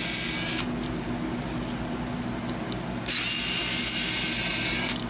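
Electric screwdriver whirring in two runs of about a second and a half each, backing out the screws of a three-pin plug to take it apart.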